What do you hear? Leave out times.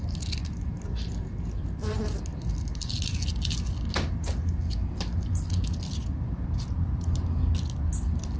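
A spoon scraping cooked salted egg out of its shell: a scatter of small crackling scrapes and ticks, over a steady low rumble.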